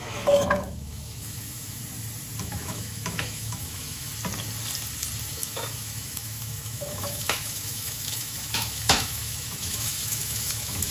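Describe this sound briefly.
Diced potatoes and carrots frying in oil in a nonstick pan: a steady sizzle with the scraping and tapping of a spatula stirring them.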